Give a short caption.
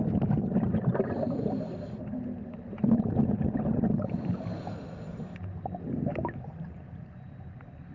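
Scuba diver breathing through a regulator underwater: a short hiss on each inhale.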